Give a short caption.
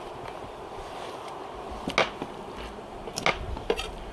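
Chef's knife cutting scored cuttlefish into pieces on a bamboo cutting board: a few sharp knocks of the blade on the wood, spaced irregularly.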